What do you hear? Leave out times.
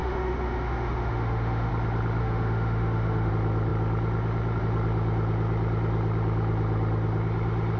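Mercedes-Benz S65 AMG's twin-turbo V12 idling through its stock exhaust just after a cold start. The note is steady and even at a raised cold-start idle.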